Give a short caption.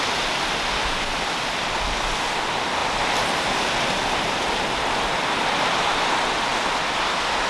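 Small waves breaking and washing up a sandy beach.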